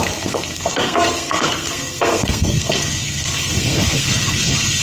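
Green beans and carrot strips frying in a little olive oil in a pan, stirred with a wooden spatula: a steady sizzle with irregular scrapes and taps of the spatula, mostly in the first half.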